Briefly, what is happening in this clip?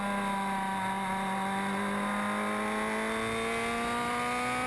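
Onboard engine note of a Norma sports-prototype race car under hard acceleration, its pitch climbing and dropping back at each upshift.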